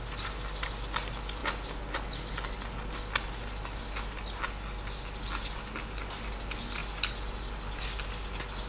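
Close-miked eating by hand: soft chewing with scattered small wet clicks and smacks from the mouth and from fingers picking up rice, with one sharper tick about three seconds in.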